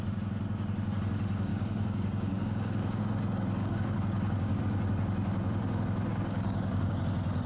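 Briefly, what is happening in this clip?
Lawn mower engine running steadily with a low hum.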